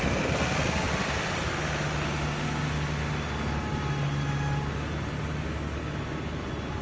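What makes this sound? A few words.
tractor engine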